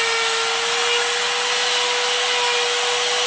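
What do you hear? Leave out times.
Electric die grinder running with a coarse half-inch Saburrtooth flame burr, grinding and shaping wood with a steady high whine over a rasping noise.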